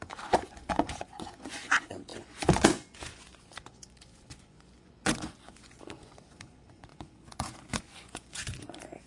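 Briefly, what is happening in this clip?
A 2010 Panini National Treasures football hobby box being handled on a tabletop, its lid lifted and the cards inside taken out.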